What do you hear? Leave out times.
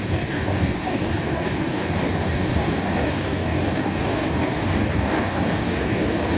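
Freight cars of a mixed freight train (tank cars, covered hoppers and boxcars) rolling past, with a steady rumble and clatter of steel wheels on the rails.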